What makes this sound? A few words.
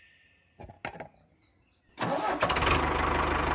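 tractor engine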